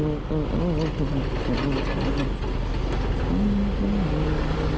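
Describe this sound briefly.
Motorcycle riding on a highway: steady wind rumble on the microphone and engine and traffic noise.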